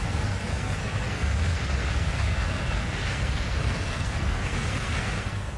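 Steady low wind rumble on an outdoor microphone, with a faint even hiss above it.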